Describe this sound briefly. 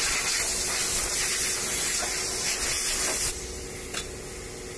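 Compressed-air blow gun on a coiled air hose hissing as it blows air through a car's engine bay, its strength varying as the nozzle moves.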